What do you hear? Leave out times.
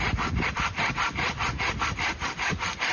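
Hand saw cutting a wooden pole with quick, even back-and-forth strokes.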